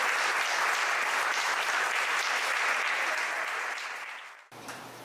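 Audience applauding, dying away and cut off abruptly near the end.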